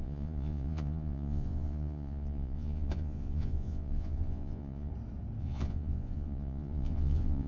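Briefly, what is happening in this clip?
SsangYong Rexton Sports Khan pickup, with its diesel engine, driving slowly over an off-road course: a continuous low engine and drivetrain rumble whose pitch rises and falls gently, with a few sharp knocks from time to time.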